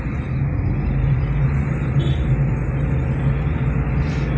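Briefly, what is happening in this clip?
Car engine and road noise heard from inside the cabin while driving slowly in city traffic, a steady low rumble.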